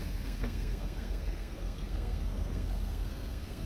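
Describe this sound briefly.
Chicken pieces sizzling steadily on a flat-top griddle, with metal spatulas scraping and clacking against the plate as the meat is turned.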